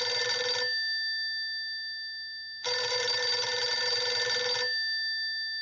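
Telephone ringing: two rings, a short one at the start and a longer one of about two seconds beginning about three seconds in, each leaving a ringing tone that dies away slowly.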